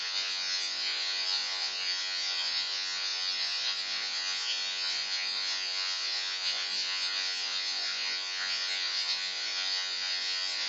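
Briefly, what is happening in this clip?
Steady splashing of a small backyard pond fountain, an even rush of falling water with no change in strength.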